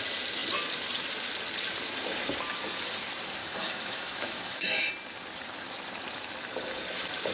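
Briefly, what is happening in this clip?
Sliced onions and whole spices sizzling in hot oil in a large aluminium pot, stirred with a wooden spatula.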